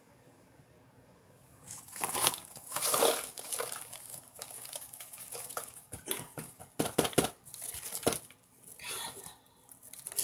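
Crinkly printed packaging rustling and crackling as it is handled, with sharp clicks mixed in. It starts about one and a half seconds in and comes in irregular bursts.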